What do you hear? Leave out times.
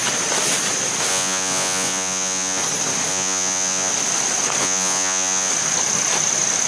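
Steady high-pitched insect chorus, with faint rustling and handling noises as the camera moves through vegetation.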